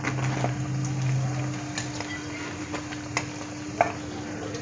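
Sabudana vadas deep-frying in a steel kadai of hot oil: a steady sizzle, with a few light clicks of steel tongs against the pan and plate as the fried vadas are lifted out.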